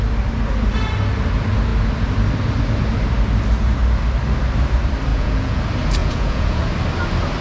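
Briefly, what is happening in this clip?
City street traffic: a steady low rumble of passing cars and buses.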